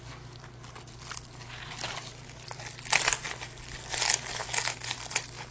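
Plastic bubble mailer being torn open and handled: a run of irregular crinkling and ripping noises starting about two seconds in, loudest in the middle.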